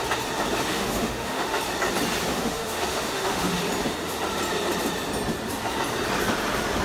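Amtrak passenger coaches rolling past close by, a steady loud noise of wheels on rail with repeated clacks as the wheels cross the rail joints.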